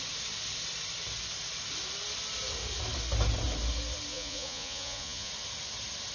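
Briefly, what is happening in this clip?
Sliced onions and diced green peppers sizzling in a hot pan as they are stirred.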